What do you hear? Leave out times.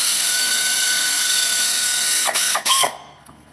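Air ratchet spinning a nut.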